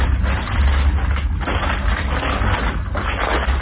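Crisp packet plastic crinkling and rustling in irregular small bursts as the packets are handled and laid down.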